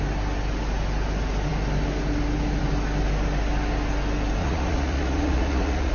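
Steady mechanical hum and air-handling noise of an underground metro station platform, with a constant low drone and a hum that drops out briefly about half a second in.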